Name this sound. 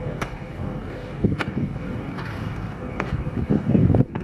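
pickaxe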